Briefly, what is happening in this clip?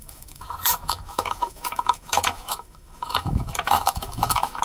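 A screwdriver drives a small screw through a clear plastic tube into the wall of a plastic jar, with many short irregular clicks and scrapes.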